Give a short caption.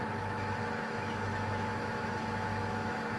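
Metal lathe running steadily, turning a steel workpiece in a plywood steady rest while the tool takes a cut and sheds stringy swarf. The machine hum is steady.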